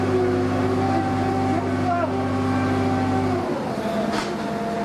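Crane engine running steadily, then its note changes and drops back about three and a half seconds in.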